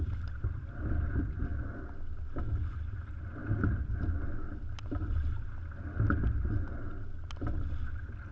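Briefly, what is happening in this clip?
Single scull rowed at a steady pace.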